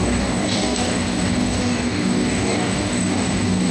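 Rice-noodle sheet coating machine running: a steady low mechanical drone and hum with a faint high whine, no change throughout.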